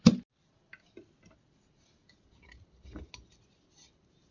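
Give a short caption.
A pestle pounding garlic in a wooden mortar. A few scattered knocks come first.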